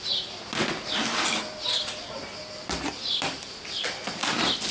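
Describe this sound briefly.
A metal rod clicking, scraping and knocking against the clay wall and rim of a tandoor oven as baked flatbreads are pried off, with birds chirping.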